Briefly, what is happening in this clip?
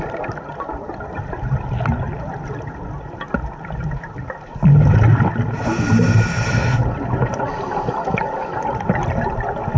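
Scuba diver breathing through a regulator, heard underwater.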